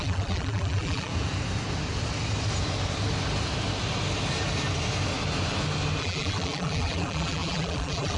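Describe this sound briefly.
Double-stack intermodal freight train's well cars rolling past at close range: a steady low rumble of steel wheels on rail.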